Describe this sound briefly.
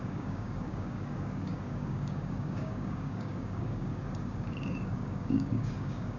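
Steady low hum with a few faint, scattered clicks.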